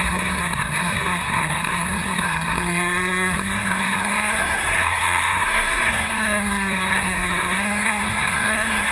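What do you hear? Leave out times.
Remote-control car's motor running, heard from a camera mounted on the car. Its pitch climbs and falls again and again as the throttle is worked, with several quick blips in between.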